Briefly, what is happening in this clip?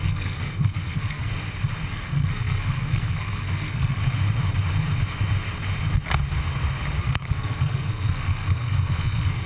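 Rigid inflatable boat under way: engine, hull on the water and wind make a steady low rumble, muffled inside a waterproof camera housing.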